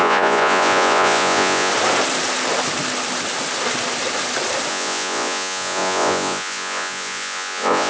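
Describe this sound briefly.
Night thunderstorm.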